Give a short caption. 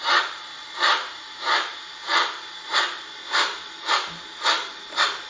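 Steam-locomotive sound from the LokSound 5 decoder of a Gauge 1 Prussian T3 (class 89) tank engine model.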